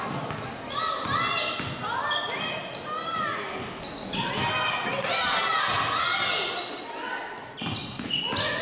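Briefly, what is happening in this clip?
Live basketball game sound in a large gym: a basketball bouncing on the hardwood court amid indistinct voices of players and spectators.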